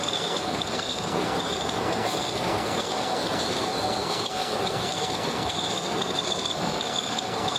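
Heavy machinery running steadily: a continuous mechanical drone with one steady tone and a high whine that pulses on and off.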